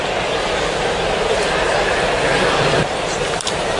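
Steady crowd murmur at a ballpark. About three and a half seconds in comes a single sharp crack of a bat meeting the ball.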